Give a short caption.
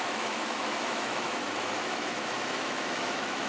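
Van's RV-9A light aircraft's piston engine and propeller running steadily, heard from inside the cockpit with airflow noise on the landing approach.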